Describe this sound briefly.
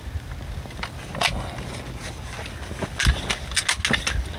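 Gamo M4 TAC .177 multi-pump pellet rifle being pump-charged for a 10-pump shot.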